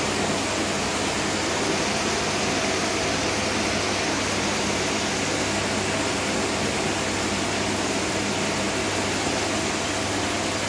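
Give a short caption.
Steady low hum under an even hiss and bubbling: aquarium air pumps running and air bubbling up through sponge filters in the tanks.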